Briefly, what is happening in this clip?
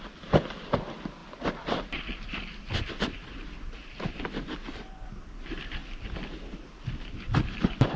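Dry maize leaves, stalks and husks rustling and crackling as the corn is handled, with scattered irregular knocks.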